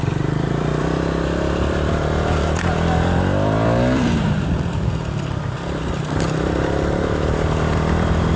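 KTM Duke 250's single-cylinder engine running through an exhaust with its dB killer removed, pulling away and accelerating. The pitch climbs to a peak about four seconds in, drops sharply, then climbs again in the second half.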